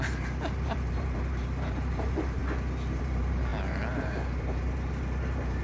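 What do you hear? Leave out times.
A diesel railcar in motion, heard from inside the passenger car.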